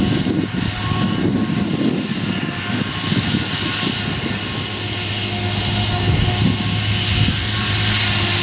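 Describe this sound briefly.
Claas Jaguar forage harvester running steadily under load while chopping rye, its engine and chopping drum giving a continuous drone with steady high-pitched tones, mixed with the JCB Fastrac tractor driving alongside with its trailer.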